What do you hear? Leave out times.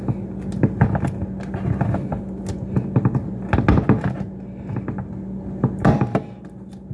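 Can-opener blade of a cheap multi-tool biting a series of small holes around the rim of a metal food can: irregular clicks and sharp metallic taps, a few louder thunks among them.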